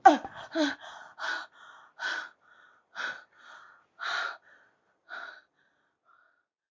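A person's short pained cry, then a series of laboured, gasping breaths about one a second that grow fainter and stop.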